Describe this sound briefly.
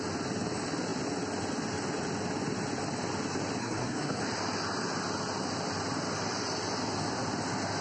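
Steady, even roar of airliner jet engines across an airport apron, with a faint steady hum under it and no break or change throughout.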